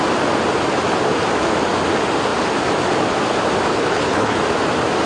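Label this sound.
river rapids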